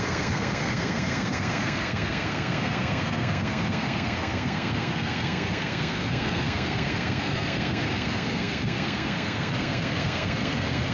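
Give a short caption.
Flash-flood water rushing down a creek bed, a steady, loud rush of muddy water.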